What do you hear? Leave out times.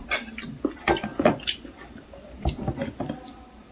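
A person eating at the table: chewing and slurping a spoonful of stew, with light clicks of wooden chopsticks against bowls.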